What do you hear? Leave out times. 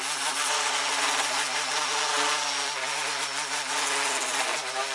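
Craftsman buffer-polisher running on a fogged plastic headlight lens, buffing in rubbing compound.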